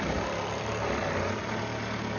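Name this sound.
reciprocating saw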